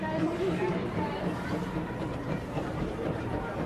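Open passenger cars of the Disneyland Railroad park train rolling slowly past, wheels clacking on the rails, with people's voices over it.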